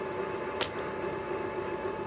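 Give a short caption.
Milling machine running steadily with a boring head taking the final cut in a valve-seat insert recess in a cast-iron A-series cylinder head. The steady hum carries several whining tones.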